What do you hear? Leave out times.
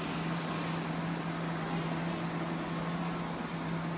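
Film shrink-wrapping machine's heat tunnel and roller conveyor running.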